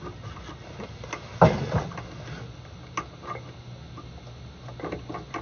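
Small metal parts clicking and tapping as a piston is worked by hand onto a two-stroke moped engine's connecting rod, with one sharper knock a little under one and a half seconds in.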